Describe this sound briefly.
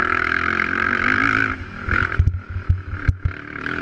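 Race quad's (ATV's) engine running hard under the rider, its revs rising and falling over and over with throttle and gear changes.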